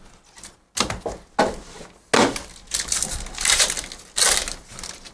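Foil wrapper of a Panini Court Kings basketball card pack being torn open and crinkled by hand, a string of short rips and rustles, loudest about two and a half seconds in.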